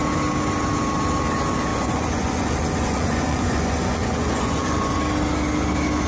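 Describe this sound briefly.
Smith H200 centerless grinder running while a long steel bar feeds through it on the bar feeder's rollers.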